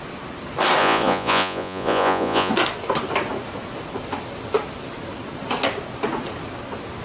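A quick run of sharp knocks and clicks, the loudest about half a second in, followed by a few scattered single clicks.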